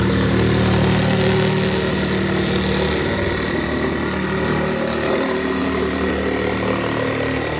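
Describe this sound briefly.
Handheld power saw cutting through the wooden hull of an old sailing dinghy, its motor running steadily under load.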